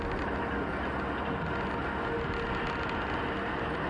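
Steady road and engine noise of a car driving at speed, heard inside the cabin.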